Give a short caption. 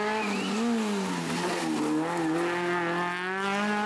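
Peugeot 309 GTi 16v rally car's 16-valve four-cylinder engine driven hard. The revs climb and fall again and again as the driver changes gear and lifts off for corners. It is loud and close throughout.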